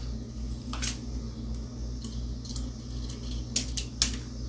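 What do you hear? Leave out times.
Several short, light clicks and scrapes of hands handling a pumpkin as a toothpick is pushed firmly into it to join the topiary.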